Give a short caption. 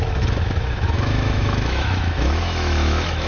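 Dirt bike engine running and revving up and down as the bike is ridden, heard from a camera mounted low on the bike itself, with heavy wind rumble on the microphone.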